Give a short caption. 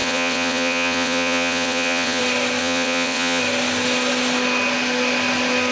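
CNC milling machine spindle running with a steady high whine while a thread mill cuts a thread into a metal workpiece.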